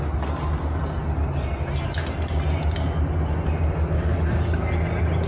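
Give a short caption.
Insects chirring in a steady high drone over a low, steady hum.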